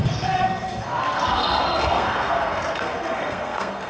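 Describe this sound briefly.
Basketball bouncing on a hardwood gym floor during live play, under shouting players and a murmuring crowd, with echo from the large gym.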